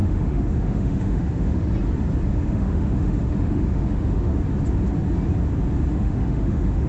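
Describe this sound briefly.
Steady low rumble of an Airbus A320's cabin on approach: jet engine and airflow noise heard from a window seat, holding an even level throughout.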